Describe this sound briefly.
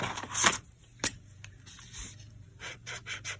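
Handling noise.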